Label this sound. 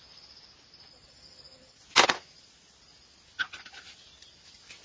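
charcoal fire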